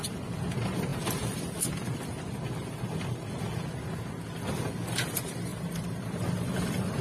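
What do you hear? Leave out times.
Toyota Hilux Revo pickup driving slowly over a rutted dirt track, heard from inside the cab: a steady low engine drone.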